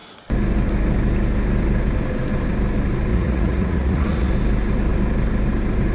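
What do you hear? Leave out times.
A car driving.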